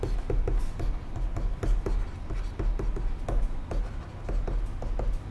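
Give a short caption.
Stylus writing on a tablet surface: irregular light taps and scratches of the pen tip as each stroke is drawn.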